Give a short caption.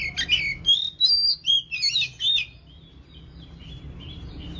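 Oriental magpie-robin (kacer) singing a loud, rapid string of varied high whistled and chattering notes.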